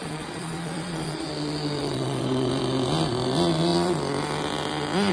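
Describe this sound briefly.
Kyosho GT15 nitro engine in a GP10 RC car running, its pitch rising and falling in quick throttle bursts several times, with steadier running between.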